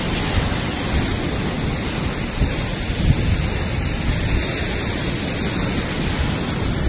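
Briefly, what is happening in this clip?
Ocean surf breaking on a rocky shore: a steady rush of waves, with wind buffeting the microphone.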